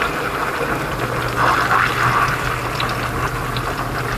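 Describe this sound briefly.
Ripe plantain slices sizzling gently in hot frying oil, with scattered small pops.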